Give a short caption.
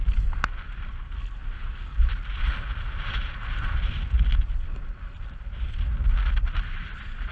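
Gusty wind buffeting the action-camera microphone, over choppy lake water splashing and lapping against an inflatable kayak as it is paddled.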